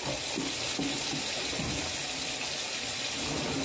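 Children sipping and swallowing lemonade from plastic cups, a few soft gulps in the first two seconds. A steady hiss runs underneath.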